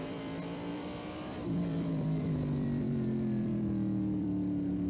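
SK modified race car's small-block V8 heard from inside the cockpit at racing speed, loud and straining. It eases slightly, then comes back hard on the throttle about one and a half seconds in and holds there.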